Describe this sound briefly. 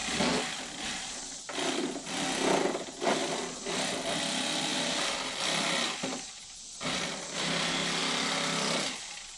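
Electric fillet knife buzzing in on-and-off runs while cleaning small bluegill.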